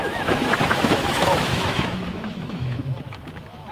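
A single pony's hooves and the wheels of its marathon carriage splashing through shallow water, a dense churning of water that fades out after about two seconds.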